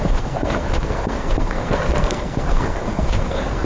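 Hooves of a Silesian Noriker draught mare walking on a muddy dirt track: faint, irregular clip-clop steps, a few a second.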